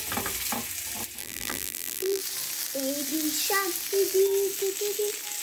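Asparagus and garlic sizzling in a non-stick frying pan, stirred with a silicone spatula that clicks and scrapes against the pan. About two seconds in, the sizzling gives way to a child's voice singing a run of short held notes.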